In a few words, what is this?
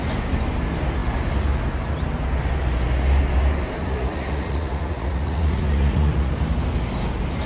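noise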